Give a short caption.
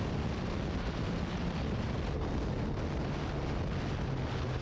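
Motorcycle engine running at road speed, buried under heavy wind noise on the microphone, its engine note stepping up and down in pitch a few times.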